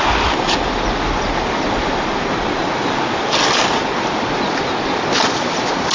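Garden hoes chopping and scraping into damp soil: a few sharp strikes, with two in quick succession near the end, over the steady rush of a river.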